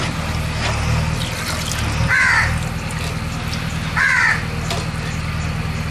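A crow cawing twice, about two seconds apart, over a steady low hum.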